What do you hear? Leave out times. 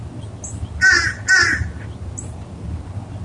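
Domestic cat giving short, caw-like calls in imitation of birds.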